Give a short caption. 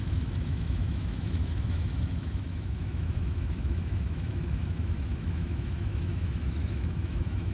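Steady low rumble of engine and airflow noise heard inside the passenger cabin of an Airbus A380-800 descending on final approach.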